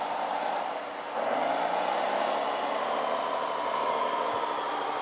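Radio-controlled scale truck driving under load, its drive running with a steady whine. It dips briefly about a second in, then comes back louder and rises in pitch.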